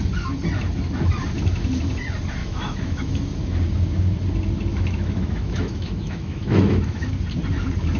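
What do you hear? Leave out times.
Cabin sound of a moving 2013 Daewoo BS106 NGV city bus: the compressed-natural-gas engine's steady low drone under road and tyre noise.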